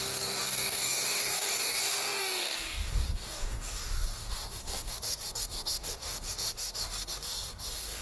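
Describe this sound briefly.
An angle grinder with a sanding pad runs steadily.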